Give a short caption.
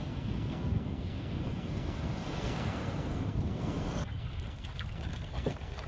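Wind buffeting the microphone and choppy loch water lapping and splashing around a paddled canoe.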